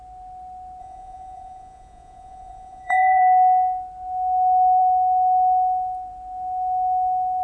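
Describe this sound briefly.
Kristallpentonia crystal rod instrument ringing one clear sustained note.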